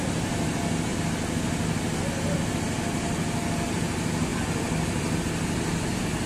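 Diesel passenger train at the platform, its engine running with a steady low drone under a wash of even noise.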